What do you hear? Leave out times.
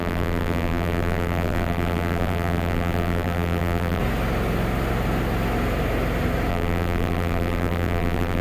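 An engine running steadily, with a constant low hum and no change in speed.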